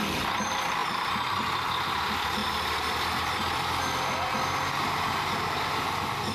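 Mercedes-Benz touring coach's diesel engine running as the coach pulls away, a steady noise that drops slightly near the end.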